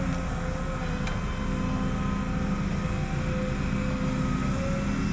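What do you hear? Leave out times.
Heavy earthmoving equipment's diesel engine running steadily, with a few sharp knocks along the way.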